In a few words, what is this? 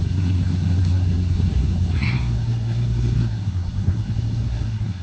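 pickup truck engine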